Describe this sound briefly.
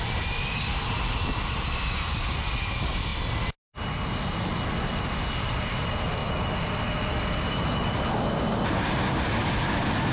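Twin jet engines of F/A-18 Super Hornet fighters running on the flight deck, a loud steady roar with a high whine over it, broken by three brief cuts.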